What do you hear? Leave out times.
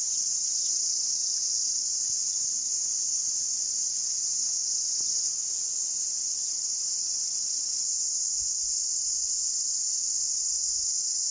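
Forest insects chirping in one steady, high-pitched chorus that never lets up.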